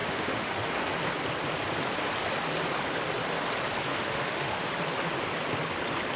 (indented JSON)
{
  "title": "velbert neviges, schloss hardenberg, bach",
  "description": "kleiner bachfall, mittags\nsoundmap nrw: social ambiences/ listen to the people - in & outdoor nearfield recordings",
  "latitude": "51.32",
  "longitude": "7.08",
  "altitude": "151",
  "timezone": "GMT+1"
}